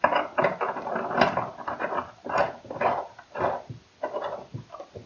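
Threaded steel pipe fittings for a crank-handle knob being twisted together by hand, giving a run of short, irregular scraping rasps with brief pauses.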